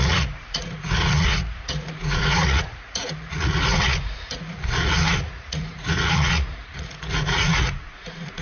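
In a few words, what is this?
file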